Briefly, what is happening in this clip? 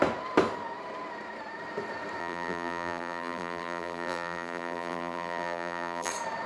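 Breville Barista Express's newly fitted built-in burr grinder running steadily with a slightly wavering motor whine as it grinds coffee into the portafilter on the fifth grind setting.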